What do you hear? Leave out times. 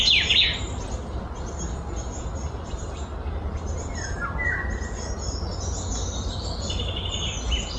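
Wild birds singing.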